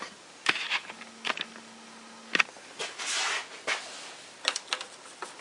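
Light handling noises as rubber rings and their plastic bags are handled and a ring is stretched over the posts of a pinball slingshot: scattered soft clicks and taps about a second apart, with a brief rustle a little past two and a half seconds in.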